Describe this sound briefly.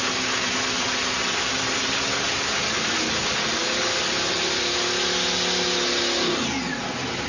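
Top Fuel dragster's supercharged nitromethane V8 running loud during a fuel burn-off.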